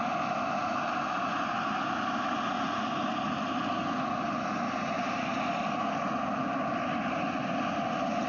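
Large-scale RC Bell 430 helicopter hovering, its JetCat PHT3-XL turbine running with a steady whine under the spinning rotor.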